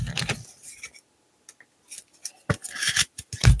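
Trading cards sliding and rubbing against one another as they are flipped through by hand, in short scraping bursts with a few sharp clicks in the last second or so.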